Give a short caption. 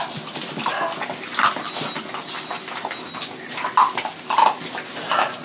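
Chocolate Labrador puppies eating dry kibble from a pile on a hardwood floor: faint, irregular small crunches and clicks scattered throughout.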